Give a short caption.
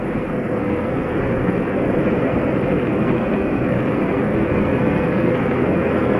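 Steady running of heavy machinery with a faint hum, growing slowly a little louder: the bridge-building gantry being turned above a column.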